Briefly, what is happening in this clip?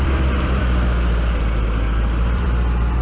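Kubota tractor's diesel engine running steadily.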